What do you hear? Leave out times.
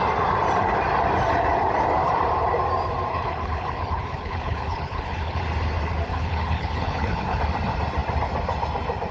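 Indian Pacific passenger carriages rolling across a girder bridge.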